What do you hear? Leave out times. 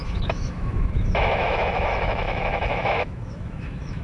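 Low, steady rumble of jet aircraft on a distant airfield taxiway.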